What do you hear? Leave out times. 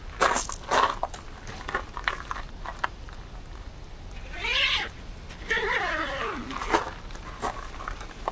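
Footsteps crunching on gravel and handling noise while a tent is pitched, with scattered clicks.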